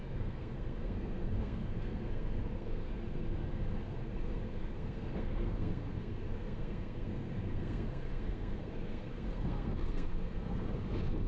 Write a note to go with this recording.
In the train compartment, from Chenggong Station to Changhua Station